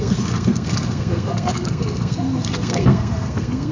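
Indistinct voices in the background over a steady low hum, with scattered crackles of a plastic snack bag being handled by a baby macaque.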